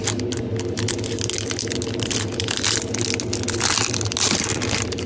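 Foil wrapper of a Pokémon Fusion Strike booster pack crinkling as it is worked and torn open by hand, in a dense run of irregular crackles, with a louder rustle about four seconds in.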